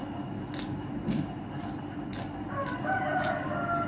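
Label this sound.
rooster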